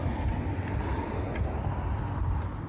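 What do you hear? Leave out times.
Wind buffeting a moving microphone, an uneven low rumble over a steady outdoor rush of noise.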